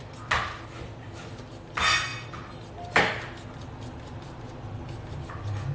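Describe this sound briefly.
Small jar of glitter shaken and tapped over a cake in a few short rattling bursts.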